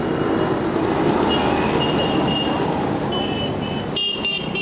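City street traffic with a steady rumble. In the second half, short high-pitched vehicle horn toots come in, the loudest two close together about four seconds in.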